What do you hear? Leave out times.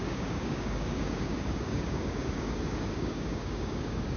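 Tiber river water rushing through rapids and over a low weir: a steady, full rush of white water.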